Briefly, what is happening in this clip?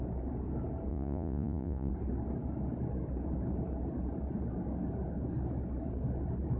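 Cabin drone of a Bombardier Dash 8-100's twin turboprop engines and propellers, heard inside the cabin beside the engine: a steady low hum with a faint steady higher tone over it.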